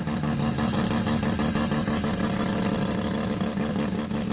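Car engine running loudly at a steady idle, its exhaust pulsing rapidly at an even pitch.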